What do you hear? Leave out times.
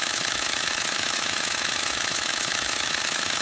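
Canon EOS-1D X Mark II shooting a continuous high-speed burst: mirror and shutter clattering in rapid, even succession without a break.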